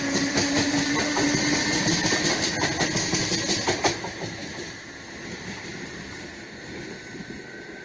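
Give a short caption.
DART electric train accelerating along the near track, its traction motors whining upward in pitch over a rapid clatter of wheels on the rails.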